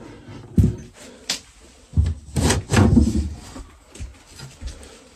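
Wooden knocks and a rubbing slide of kitchen cabinetry being opened and shut: single knocks about a second and one and a half seconds in, then a louder run of knocks and scraping.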